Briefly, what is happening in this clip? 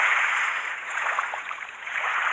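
Small waves washing up on a beach.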